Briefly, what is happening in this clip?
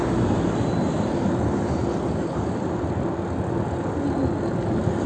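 Steady rumbling wind and road noise on the microphone of a camera carried while riding a bicycle.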